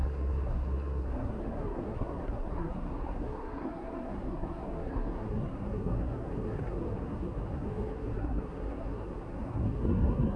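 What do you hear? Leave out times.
Wind buffeting the microphone: a loud, uneven low rumble.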